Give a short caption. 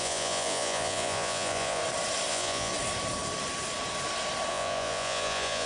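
Small turbine engine of a large-scale RC AgustaWestland AW139 model helicopter running in flight.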